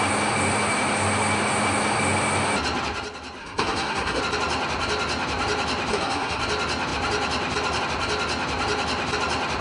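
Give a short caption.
Steady industrial machinery noise with a constant hum and a thin high whine.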